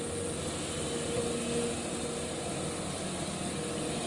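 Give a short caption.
Wheeled excavator's diesel engine running steadily.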